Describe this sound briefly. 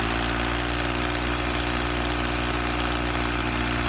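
Tractor engine running.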